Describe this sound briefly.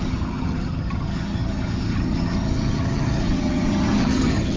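Purpose-built off-road competition buggy's engine running hard under load.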